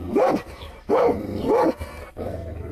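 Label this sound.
dog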